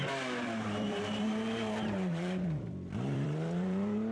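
Off-road 4x4's engine revving hard under load as it climbs through a competition course. The revs sag to a low point about three seconds in, then climb again.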